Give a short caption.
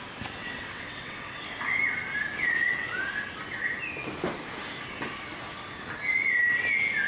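Birds chirping and twittering in many short calls that slide up and down in pitch.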